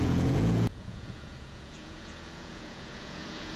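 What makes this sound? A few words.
jet ski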